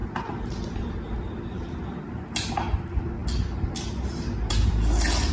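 Close-up eating sounds: scattered wet mouth smacks and small clicks of fingers and food against a plate, about a dozen, over a low hum that swells near the end.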